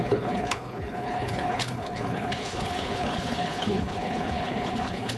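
Spinach and vegan sausage frying in a pan, with a few sharp taps, the last one near the end an egg cracked on the pan's rim. A steady hum runs underneath.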